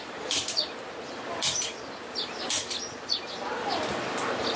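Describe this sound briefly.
Mosquito net mesh being handled and pressed by hand along a window frame.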